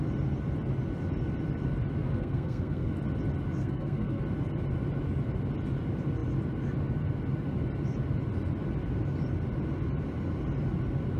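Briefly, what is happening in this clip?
Steady in-flight cabin noise of a Boeing 737-900 on approach: a low, even rumble from its engines and the air rushing past the fuselage, with a faint steady high tone above it.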